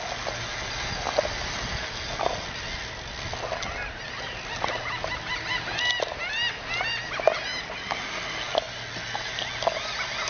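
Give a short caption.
A dense chorus of many birds calling over one another, a constant stream of short nasal calls.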